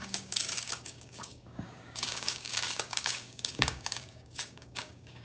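Small plastic bags of diamond-painting drills crinkling as they are handled, with scattered light clicks and one sharper click a little past the middle.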